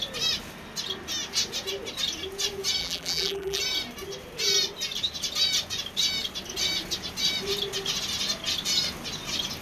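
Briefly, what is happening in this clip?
Small finches, mainly zebra finches, calling with rapid, high chirps throughout, with wing flutters as birds fly onto and off the feeding plate.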